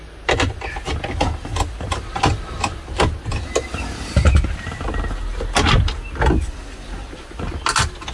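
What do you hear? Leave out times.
Irregular plastic clicks and knocks from hands working the VW Crafter's dashboard trim around the radio and air vent.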